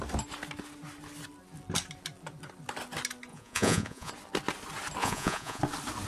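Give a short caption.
Cardboard packaging handled and opened by hand.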